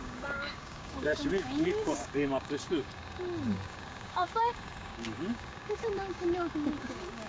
Volunteer Park, Hawick, Scottish Borders, UK - Fish ID, River Teviot
Biologist teaches families how to identify fish in the River Teviot in Hawick, Scottish Borders. How do you tell trout from salmon? Ron Campbell from the Tweed Foundation puts the children on the spot. Sound of generator in background.
13 June 2013, 13:31